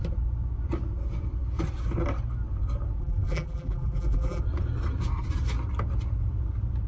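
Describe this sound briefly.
Scattered small clicks and rubbing of hands handling plastic parts and wires inside an Instant Pot Duo's base while fitting a new switch, over a steady low hum.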